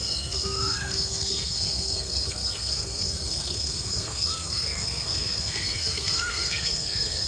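Natural outdoor ambience: insects trilling steadily at a high pitch, with scattered small bird chirps and a low steady rumble underneath.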